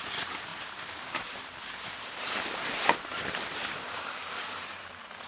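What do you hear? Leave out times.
Nylon fabric rustling as a stuffed sack is handled inside a tent.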